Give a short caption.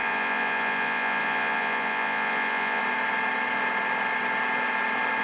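Geared-head Vernier milling machine spindle spinning up.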